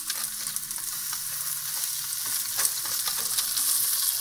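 Tilapia fillets sizzling on aluminium foil on a hot grill, a steady crackling hiss, with a few light clicks of a metal spatula being worked under the fish to flip it.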